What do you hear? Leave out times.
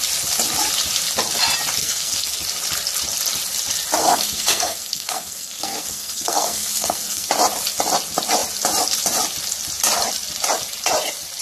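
Eggs frying in hot oil in a metal kadai, sizzling steadily, while a spatula scrapes and taps against the pan to scramble them.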